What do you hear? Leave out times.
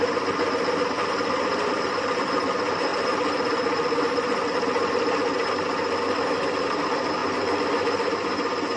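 Bench milling machine running steadily as a boring head bores out a half-inch steel crankshaft web in 20-thou cuts: an even motor and gear hum with several steady tones.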